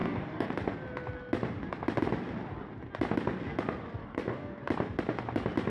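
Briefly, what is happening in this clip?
Fireworks display.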